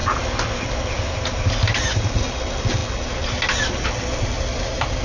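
A small wheeled robot's motors and gears working as it rocks its head and drives forward and back, giving irregular mechanical clicks and ticks over a low steady hum.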